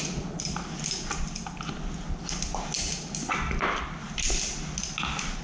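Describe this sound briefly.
A thin metal pick scraping and clicking against a Makita chainsaw's blue plastic cover, digging packed sawdust out of its recesses. The scratches and ticks come irregularly.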